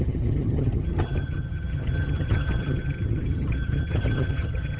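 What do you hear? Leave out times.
Wind rushing over the microphone of a camera riding on a mountain bike on singletrack.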